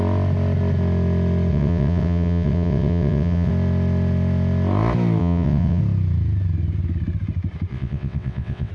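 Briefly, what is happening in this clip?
Bajaj Pulsar 150's single-cylinder four-stroke engine breathing through a Yoshimura aftermarket exhaust.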